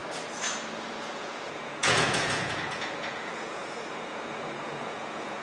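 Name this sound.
door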